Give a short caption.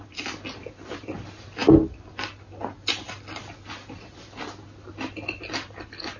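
A person chewing and crunching a mouthful of fresh lettuce wrapped around snail salad: a steady run of small crisp crunches and wet mouth clicks.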